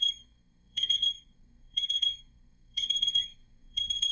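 Casio GQ-200 'Muscle Time' alarm clock sounding its alarm at the set time. It gives a short burst of rapid high-pitched beeps about once a second, five bursts in all.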